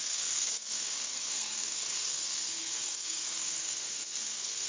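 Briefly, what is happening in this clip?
Boiled beef tripe frying in spiced oil in a pan, a steady high sizzle, with a wooden spatula stirring and now and then clicking against the pan.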